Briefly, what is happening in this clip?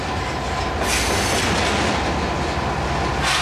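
Union Pacific double-stack container train rolling past with a locomotive at its rear: a steady low rumble with wheel clickety-clack.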